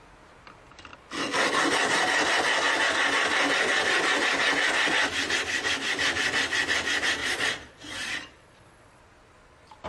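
Etched glass lapping plate rubbed back and forth over a wet Naniwa 600 whetstone with coarse lapping powder, flattening the used stone's face. A gritty scraping comes in quick strokes, about five a second, for some six seconds, a little softer near its end, then stops; a few small knocks follow.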